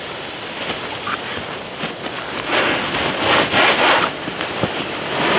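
Wind strap being pulled over the heavy vinyl cover of a hoop coop, a rasping, zipper-like rub of strap on vinyl that comes in a few strokes and is loudest about three to four seconds in.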